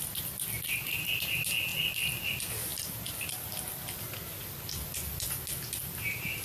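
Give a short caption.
Persian cat eating wet sardine cat food off a spoon: faint, irregular clicks of chewing and licking.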